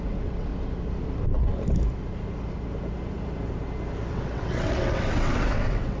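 A motorbike engine runs steadily at low road speed, with road noise. Two short low thumps come about one and a half seconds in. Near the end there is a swell of noise as oncoming traffic passes.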